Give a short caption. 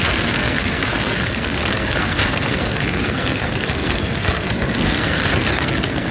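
Clear plastic tent sheeting flapping and crackling in a windstorm, under a steady low rumble of wind.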